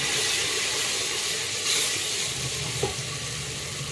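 Onion-tomato masala with freshly added ground spices sizzling in hot oil in a pot, the sizzle swelling briefly about halfway through. A wooden spatula stirs and scrapes through the mixture as it fries.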